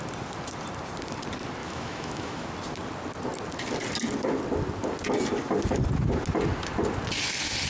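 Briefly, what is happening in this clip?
Bacon strips sizzling in a cast iron skillet over a wood fire.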